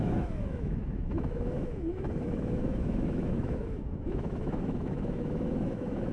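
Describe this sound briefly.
Rental kart engine heard from on board, held at high revs along the straights.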